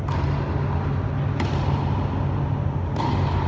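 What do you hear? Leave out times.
Tennis ball hits in a doubles rally.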